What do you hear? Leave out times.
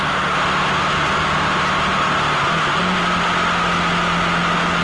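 Sport motorcycle engine running at road speed under heavy wind rush; its pitch sinks and rises gently with the throttle.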